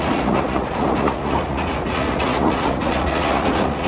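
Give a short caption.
A house shaking in an earthquake: a continuous rattling clatter over a low rumble.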